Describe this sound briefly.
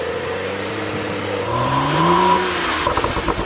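A car engine revving.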